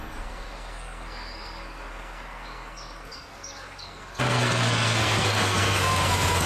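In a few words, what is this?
motorcycle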